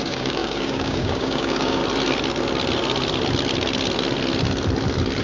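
Drag racing car's engine idling steadily.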